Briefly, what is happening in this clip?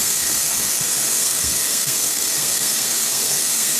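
Steam train hauled by two BR Standard Class 9F locomotives, heard from a carriage window: the coaches rumble along the track with steam hissing.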